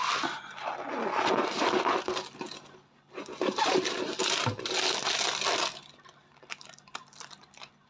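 Crinkling and rustling of a large diamond-painting canvas and its plastic film cover as it is handled, in two stretches of a few seconds each, followed by a few faint ticks near the end.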